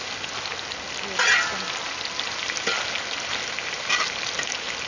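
Grasshoppers frying in oil in a wok: a steady sizzle, with a metal spatula scraping against the wok once loudly about one and a half seconds in and twice more lightly later.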